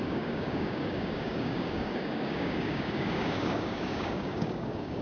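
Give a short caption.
Ocean surf washing and breaking in the shallows, with wind buffeting the microphone: a steady loud rush of noise that changes abruptly a few times.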